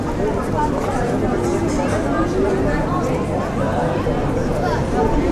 Vetrinjska ulica, Jurčičeva ulica, Maribor, Slovenia - corners for one minute
one minute for this corner - vetrinjska ulica and jurčičeva ulica